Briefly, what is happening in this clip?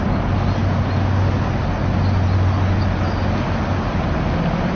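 Steady low rumble of a passing coastal cargo ship's diesel engine under a rushing wash of water and wind.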